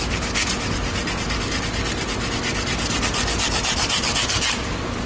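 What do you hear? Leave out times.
Fret ends along the edge of a guitar fretboard being hand-sanded with 400-grit sandpaper in quick back-and-forth strokes, rounding over the sharp edges of the frets. The scraping comes in several passes with short pauses between.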